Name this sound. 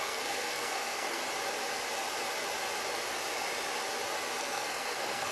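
hair dryer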